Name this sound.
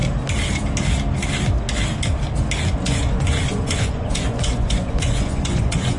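vegetable peeler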